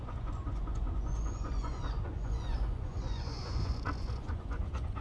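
Belgian Malinois panting steadily, the heavy panting of an anxious, thirsty dog.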